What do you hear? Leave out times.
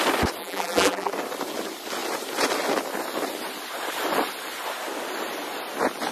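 Rough sea surf: big waves breaking and churning, with repeated crashes of spray.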